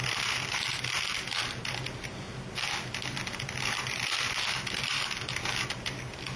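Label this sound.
clicking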